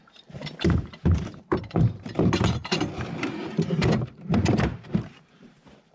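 A chainsaw and a capstan chainsaw winch being set down into a plywood box on a sled: a run of hard thuds and clunks as the tools knock against the wood and each other.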